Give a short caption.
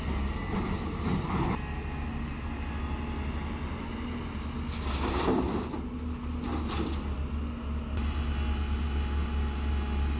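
JCB crawler excavator's diesel engine running steadily under load as it digs.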